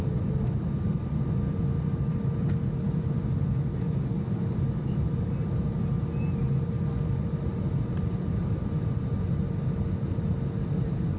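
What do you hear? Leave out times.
Steady in-cabin noise of a Boeing airliner's jet engines and airflow.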